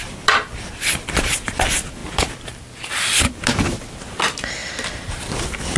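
A tarot deck being shuffled by hand: a run of sharp, irregular card snaps and a brief riffle, with a card drawn and laid down on the spread.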